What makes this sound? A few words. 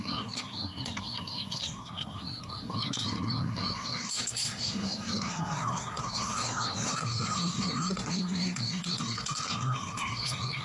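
insect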